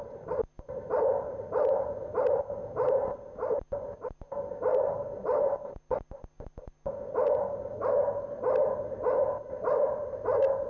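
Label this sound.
dog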